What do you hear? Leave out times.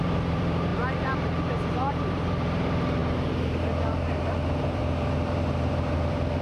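Steady drone of a small single-engine high-wing jump plane's engine and propeller, heard from inside the cabin while climbing, with faint voices talking under it.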